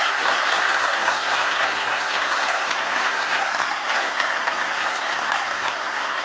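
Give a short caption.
Audience applause.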